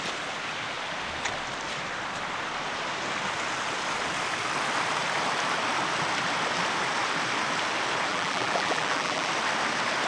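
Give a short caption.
Rushing stream.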